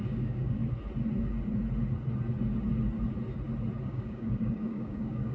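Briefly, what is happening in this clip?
Low, steady rumble of distant city road traffic heard through a closed window, with a hum that fades and comes back a couple of times.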